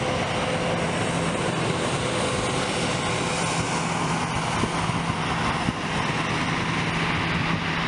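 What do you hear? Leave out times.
Airbus A320's twin jet engines heard through landing approach and runway rollout.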